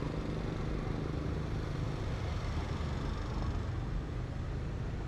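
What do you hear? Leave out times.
A motor vehicle running, heard as a steady low rumble with a faint engine hum.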